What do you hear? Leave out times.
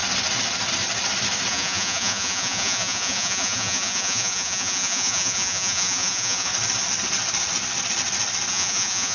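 Merkur metal construction-set model of a single diesel-engine cylinder running: a steady mechanical whir and rattle of its turning metal parts.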